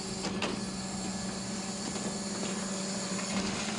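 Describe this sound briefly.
Rear-loading garbage truck's hydraulic compactor running with a steady hum as the packer blade cycles up out of the hopper.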